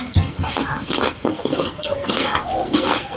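A person biting into a waffle and chewing it close to the microphone: a louder bite at the start, then a steady string of faint, irregular mouth clicks and smacks.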